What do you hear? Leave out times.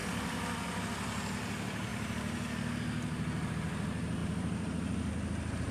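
Diesel switcher locomotive running steadily as it moves a string of covered hopper cars through a grade crossing, steel wheels rolling on the rails with faint wheel squeal.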